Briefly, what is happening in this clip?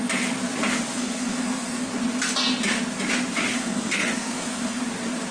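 Metal ladle and spatula clanking against a wok and a stainless steel bowl at irregular intervals as fried rice is scooped from the wok into the bowl, over a steady low hum.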